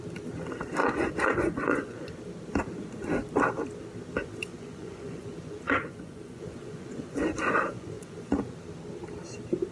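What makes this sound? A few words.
knife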